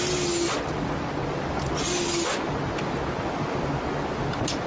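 A DeWalt cordless drill running in two short bursts about two seconds apart, each with a steady motor whine. A sharp click comes near the end.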